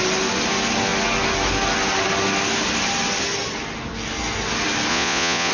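Wood-processing machinery running: a steady loud hiss over a constant hum. The noise dips briefly about four seconds in, then comes back.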